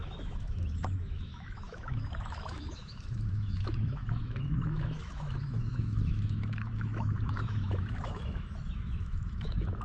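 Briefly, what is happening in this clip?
Canoe paddles dipping and pulling through river water, with irregular splashes and drips off the blades, over a steady low rumble.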